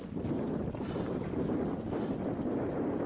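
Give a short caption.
Giant Trance mountain bike ridden fast over dirt singletrack strewn with dry fallen leaves: tyres rolling and crunching through the leaves, with knocks and rattles from the bike over bumps.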